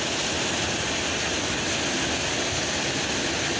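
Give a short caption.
Water of a small mountain creek rushing steadily.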